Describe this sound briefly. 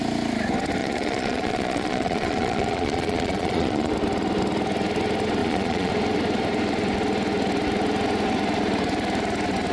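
A 1960s Bolens 1050 garden tractor's 10 hp engine running under load while its mower deck cuts grass.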